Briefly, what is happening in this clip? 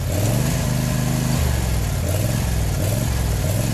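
Small vertical-shaft gas engine of a homemade tracked vehicle running and being revved by hand at the throttle linkage.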